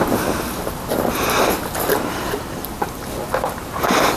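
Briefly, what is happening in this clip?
Hands handling the float tube's plastic fishfinder-mount parts.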